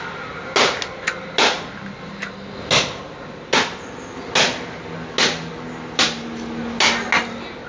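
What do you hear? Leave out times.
Hammer blows on metal at the bicycle hub, driving a 6000-series ball bearing into the hub shell.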